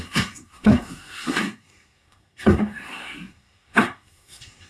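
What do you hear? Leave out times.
A large, wide-bladed knife cutting through raw tuna flesh along the backbone: irregular short slicing scrapes and taps of the blade, with a few heavier thumps of the fish and knife on a wooden cutting board.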